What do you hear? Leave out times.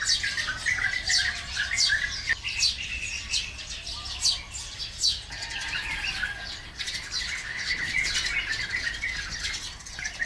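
A flock of oriental white-eyes and sparrows calling together: many quick high chirps with repeated bouts of a fast, buzzy trill.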